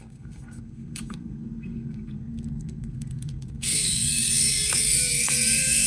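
Pen-style electric precision screwdriver running, backing a band screw out of a G-Shock watch case: a motor whine with a slightly wavering pitch that starts about three and a half seconds in, after a few faint handling clicks.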